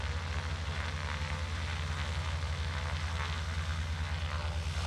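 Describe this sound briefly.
North American SNJ-6 Texan's Pratt & Whitney R-1340 radial engine running at low taxi power as the plane rolls along the taxiway.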